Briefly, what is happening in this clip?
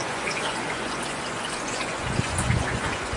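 Steady rain falling, an even hiss of many drops.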